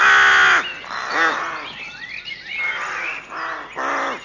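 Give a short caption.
A colony of rooks cawing, many harsh calls overlapping, rising to louder bouts of cawing several times, with smaller birds chirping underneath.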